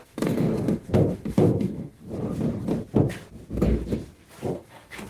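A run of knocks and scrapes, then a heavier low thud about three and a half seconds in: a rubber mallet tapping an aerated concrete block down into its mortar bed while laying a partition wall.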